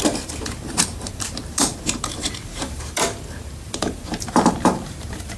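Scattered sharp clicks and small taps from a screwdriver and a copper wire working the brass terminal screw of a plastic lampholder while the wire is fastened under it.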